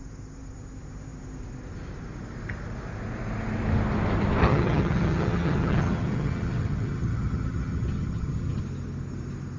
頂福巖, Linkou Dist., New Taipei City - Inside the temple
Inside the temple, Bird calls
Sony PCM D50+soundmam okm
Linkou District, New Taipei City, Taiwan